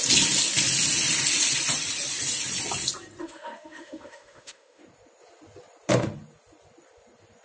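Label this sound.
kitchen tap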